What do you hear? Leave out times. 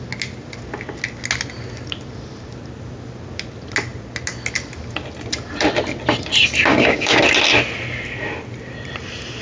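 Scattered light clicks and taps from a metal Slinky coil and hard plastic toy parts being handled and fitted together.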